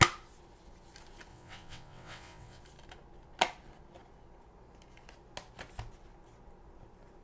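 A plastic Blu-ray keepcase being handled: a sharp snap as the case is opened, a second sharp click a few seconds later as the disc is pressed off its centre hub, with lighter plastic clicks and rustling between.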